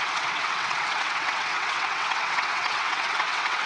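A chamber full of parliamentary deputies applauding, many standing, with steady, dense clapping from many hands.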